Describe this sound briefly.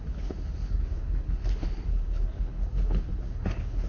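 Footsteps walking along a wooden boardwalk.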